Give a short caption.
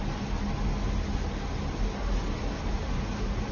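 Steady low drone of running bakery machinery at a mechanized bread oven.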